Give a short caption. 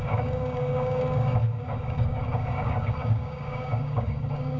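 Doosan Solar 255 LC-V excavator's diesel engine working under load, with a hydraulic whine that comes and goes as the shear is worked. Short cracks and snaps of timber being split by the hydraulic shear.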